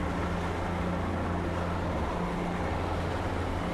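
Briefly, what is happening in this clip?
Boat's outboard motor running steadily at trolling speed, a low hum that shifts slightly in pitch now and then, over the rush of water from the wake and wind.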